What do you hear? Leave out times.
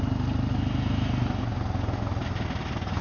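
Rock crawler's engine running at low revs as the vehicle crawls slowly over a rock ledge.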